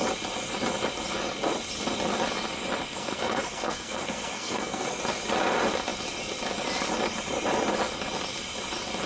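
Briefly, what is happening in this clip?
Gas torch flame hissing steadily as it heats rusted studs in an exhaust manifold.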